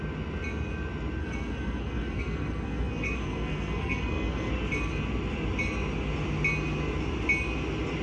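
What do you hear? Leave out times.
Union Pacific diesel freight locomotive running as it passes close by.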